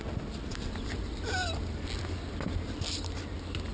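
Handheld action camera being handled and turned around: a sharp click a little past halfway and a few lighter knocks, over faint outdoor background with a short wavering chirp about one and a half seconds in.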